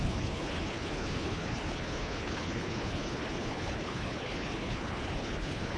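The Upper Diyaluma waterfall, water rushing steadily over and down the rock face close by, an even unbroken noise.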